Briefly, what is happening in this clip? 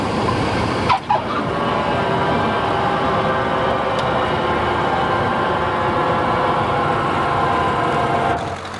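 Single-engine light aircraft heard from inside its cabin during approach and landing: a steady engine-and-airflow noise with a low hum.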